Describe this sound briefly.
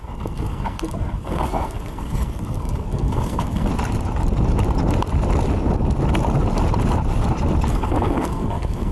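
Wind on the microphone over the rumble of knobby tyres on a dirt trail, with frequent knocks and clatter from a Giant Reign full-suspension mountain bike ridden fast downhill over bumps.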